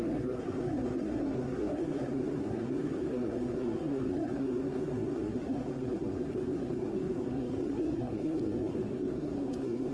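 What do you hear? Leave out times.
Water at a rolling boil in a glass electric kettle, a steady bubbling hiss with scattered small ticks.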